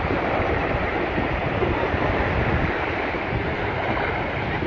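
Low surf washing steadily onto a sandy beach, with wind buffeting the microphone.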